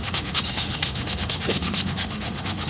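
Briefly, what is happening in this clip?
Knife scraping and shaving a thin stick of wood in quick, repeated strokes, curling off fine shavings for fire tinder.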